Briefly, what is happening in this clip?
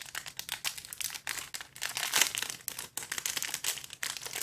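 Thin clear plastic wrapper around a small toy kart crinkling and being torn open. A few light clicks come first.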